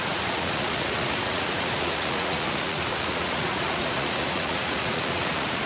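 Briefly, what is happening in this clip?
Steady rush of a fast-flowing river running over rocks and small rapids, an even, unbroken noise.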